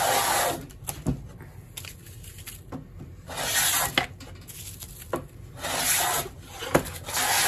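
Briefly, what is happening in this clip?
Capewell hand plane cutting shavings from a wooden board.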